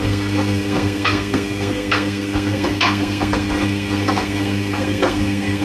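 Hoover Dynamic front-loading washing machine tumbling a load of denim in its 30 °C main wash: a steady motor hum under water sloshing, with irregular sharp clicks as the load drops in the drum, the loudest about three seconds in.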